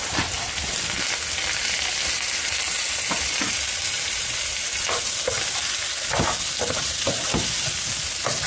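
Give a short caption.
Chicken strips and turkey bacon sizzling in hot oil in a skillet with vegetables, with a utensil knocking and scraping the pan now and then.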